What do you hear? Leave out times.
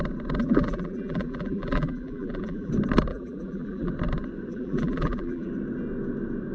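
Car driving on a wet road, heard from inside the cabin: steady road and engine rumble with scattered sharp ticks and taps.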